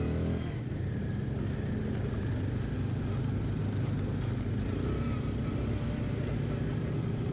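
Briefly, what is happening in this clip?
ATV engine running under way on a dirt trail, heard close up from on board, its pitch rising and falling as the throttle opens and closes.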